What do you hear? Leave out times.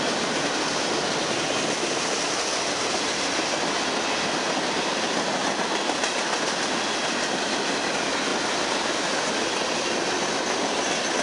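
Union Pacific manifest freight train rolling past, a loud steady rush of steel wheels on rail that holds even throughout.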